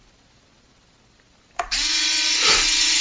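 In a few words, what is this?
electric motor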